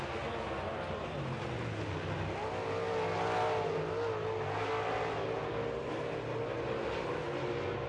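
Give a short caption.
Dirt-track modified race cars' V8 engines running hard in a pack, the engine pitch falling and rising again as the cars pass through the turns and down the straights.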